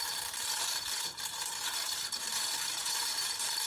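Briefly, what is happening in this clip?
Manual chain hoist being lowered by its hand chain.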